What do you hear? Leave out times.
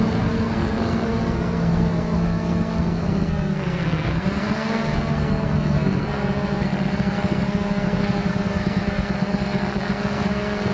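XK X380 quadcopter's motors and propellers whining steadily, heard through its onboard camera.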